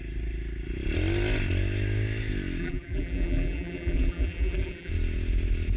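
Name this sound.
motorcycle engine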